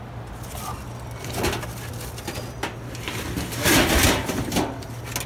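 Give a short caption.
Rummaging through a dumpster full of trash and film cans: rustling of plastic and cardboard.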